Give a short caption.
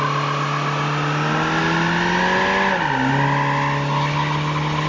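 Cadillac ATS's 2.0-litre turbocharged four-cylinder engine revving high while the rear tyres spin and squeal in a burnout.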